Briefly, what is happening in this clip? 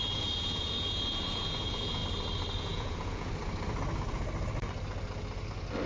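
Eicher 485 tractor's diesel engine running with a steady low drone as it drives, heard from the driver's seat.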